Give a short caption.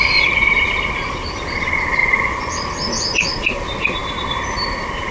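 Birds calling: quick runs of short sharp chip notes with higher twittering phrases between them, over a faint steady drone.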